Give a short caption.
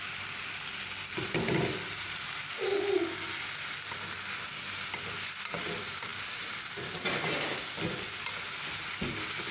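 Sliced bitter gourd with tomato and egg sizzling steadily in a stainless steel pan, stirred with a wooden spatula whose strokes scrape and knock against the pan at irregular moments.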